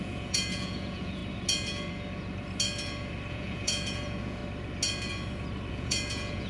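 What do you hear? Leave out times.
Six-cylinder diesel engine of a 1952 Frichs diesel locomotive running steadily as it hauls its train slowly closer, growing gradually louder.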